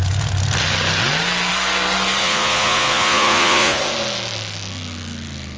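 Dirt drag car running with its exhaust cutouts open: a loud rumble at the starting line, then a full-throttle launch about half a second in, the engine revving high for about three seconds before falling in pitch and fading as the car runs away down the strip.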